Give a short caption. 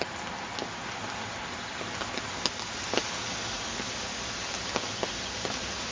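Steady rain falling, with many single drops ticking sharply close to the microphone.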